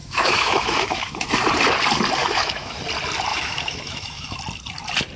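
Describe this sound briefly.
Shallow muddy water sloshing and splashing as a woven bamboo basket is pushed through it and lifted, with water trickling back out through the weave. The splashes come irregularly, with louder surges here and there.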